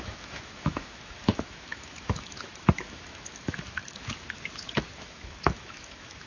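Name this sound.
footsteps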